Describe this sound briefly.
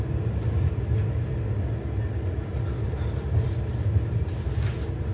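Steady low rumble of a JR West KiHa 120 diesel railcar's engine and wheels, heard on board.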